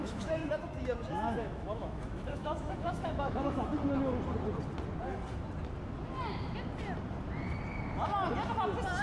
berlin wedding sparrstr.
wedding walks, sparrstr., football area